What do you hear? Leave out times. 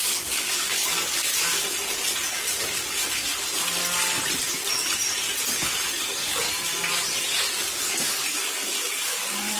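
Farm animals calling in the distance, with roosters crowing a few times over a faint steady background.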